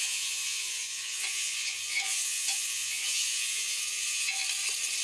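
Mutton pieces frying in hot oil in a pressure cooker, a steady sizzle, while a metal ladle stirs them and now and then clicks and scrapes against the pot. This is the bhuna stage, with the meat browning in its masala.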